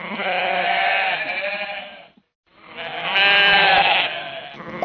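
Goat bleating: two long bleats, separated by a brief moment of silence about two and a half seconds in.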